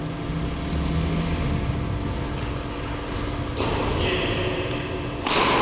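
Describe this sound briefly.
Badminton play.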